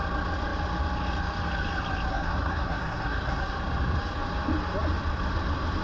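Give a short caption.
Rental go-kart's small engine running at racing speed, heard from the driver's seat, its note rising and falling a little with the throttle through the corners.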